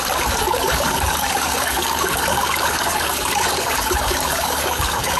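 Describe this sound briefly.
Water from a stone fountain block running down its face and splashing onto a metal drain grate and wet pebbles: a steady trickle and splash.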